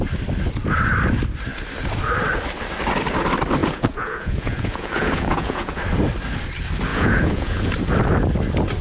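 Wind buffeting the microphone and bike rattle on a fast enduro mountain-bike descent, with sharp knocks as the bike hits rough ground.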